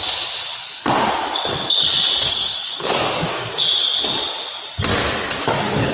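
Badminton rally in a large indoor hall: about seven sharp racket strikes on the shuttlecock, roughly one a second, each ringing on in the hall, with shoes squeaking on the court floor between them.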